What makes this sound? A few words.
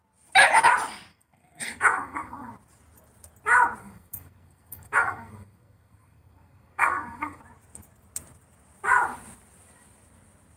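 dog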